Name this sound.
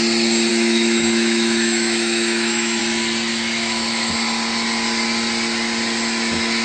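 pressure washer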